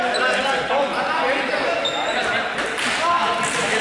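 Several young people's voices chattering and calling out over each other in a large, echoing sports hall, with a few sharp knocks.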